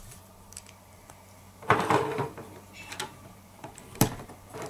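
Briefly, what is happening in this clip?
Plastic K'nex rods and connectors clicking and snapping together as pieces are handled and fitted, in irregular clicks and short rattles.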